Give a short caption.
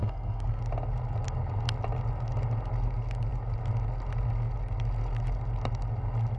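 Bicycle riding through heavy rain, heard through a handlebar-mounted GoPro's waterproof housing: a steady low rumble of the ride, with many sharp ticks of raindrops striking the housing.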